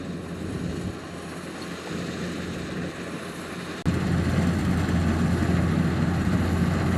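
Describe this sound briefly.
Kubota DC-105X combine harvester running under load as it cuts and threshes rice: a steady diesel engine drone with the whir of the threshing machinery.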